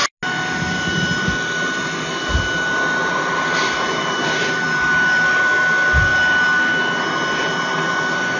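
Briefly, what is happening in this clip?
Tineco A10 cordless stick vacuum's brushless motor running steadily with a high whine, and a few low knocks.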